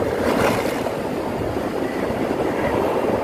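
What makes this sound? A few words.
ocean waves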